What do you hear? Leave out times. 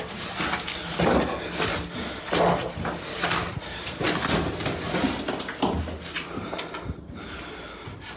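Footsteps going down a tight spiral staircase.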